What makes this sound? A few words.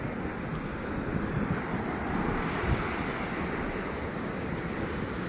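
ocean waves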